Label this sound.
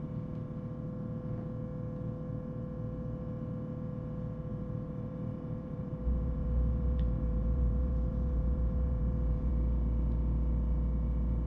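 hum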